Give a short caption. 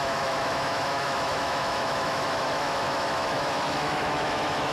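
Reed-valve pulse jet engine running at a steady pitch, a loud continuous drone.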